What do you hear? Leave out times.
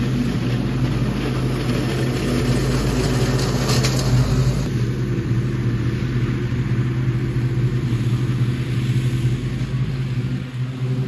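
Small gasoline engine of lawn-care equipment running steadily at high speed.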